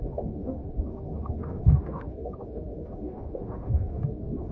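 Underwater ambience: a steady low rumble of water with scattered faint pops and clicks, and a deep thump about two seconds in and another near four seconds.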